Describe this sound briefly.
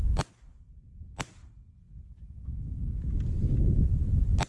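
Three shotgun shots fired at pigeons.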